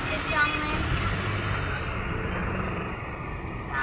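Low, steady engine rumble heard from inside a van's cabin while it idles in a traffic jam.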